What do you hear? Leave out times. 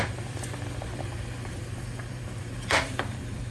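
Metal slotted spatula clacking against a frying pan while turning sausages.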